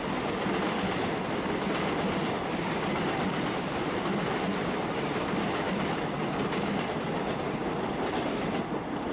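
Korail class 311000 electric multiple unit on Seoul Metro Line 1 running along the tracks: a steady noise of wheels on rail, easing slightly near the end as the train draws away.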